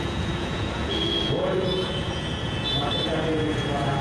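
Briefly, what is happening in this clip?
Busy street crowd noise: many voices mixed with running vehicle engines, cut by several short high horn toots.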